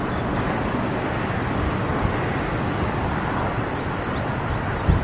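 Loaded rock hopper cars of a freight train rolling past with a steady rumble of wheels on rail. A few low thumps come near the end.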